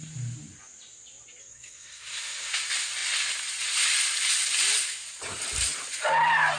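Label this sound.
elephant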